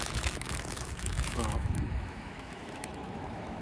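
Plastic chip packet crinkling as it is handled and put aside, for about two seconds, over a steady low background rumble.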